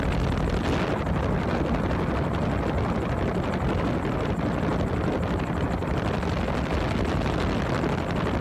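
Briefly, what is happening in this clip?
Gyrocopter in flight, heard from on board: the steady drone of its engine and propeller mixed with rushing air noise.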